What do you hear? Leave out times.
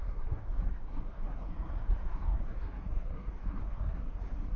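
Passenger train running, heard from inside the carriage: a steady low rumble of wheels and running gear.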